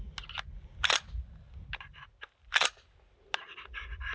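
Glock pistol's slide racked one-handed against a belt, giving several sharp clacks as it is pushed back and snaps forward, the two loudest about one and three seconds in. The racking is a torture test of the factory polymer sights, to see whether they shear off.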